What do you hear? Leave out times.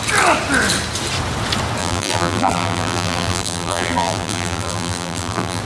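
Distant human voices giving short cries that fall in pitch, several times.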